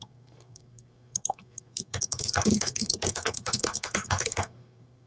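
Typing on a computer keyboard: a quick run of keystrokes lasting about two and a half seconds, with a few scattered key clicks before it and a single click near the end.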